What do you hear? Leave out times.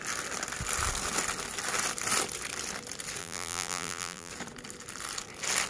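A plastic courier mailer bag crinkling and rustling as it is handled and pulled open by hand, with irregular louder crackles.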